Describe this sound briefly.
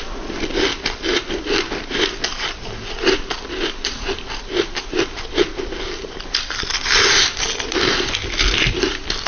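Chewing and crunching frozen coloured ice: a dense, continuous crackle of ice crystals breaking.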